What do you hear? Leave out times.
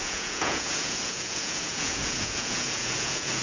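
WashTec SoftCare 2 Pro rollover car wash in its brush-wash stage: water jets spraying and rotating wash brushes scrubbing over a car, a steady loud hiss of spray.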